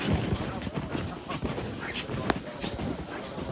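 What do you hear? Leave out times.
Footsteps crunching irregularly on packed snow, over indistinct voices of people talking nearby.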